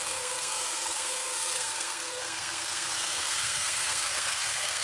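Water poured into a hot wok of sautéed vegetables, hissing and sizzling steadily; the hiss starts suddenly as the water hits the pan. This is the water for the upma going in before the semolina.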